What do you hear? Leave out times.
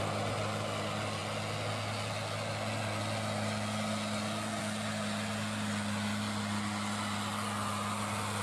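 Loaded Hino dump truck's diesel engine running at steady revs as it climbs a steep grade under a load of rock.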